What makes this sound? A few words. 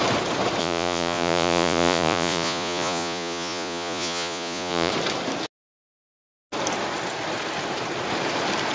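rain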